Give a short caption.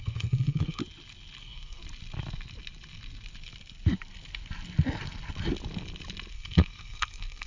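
Underwater sound picked up by a diving camera.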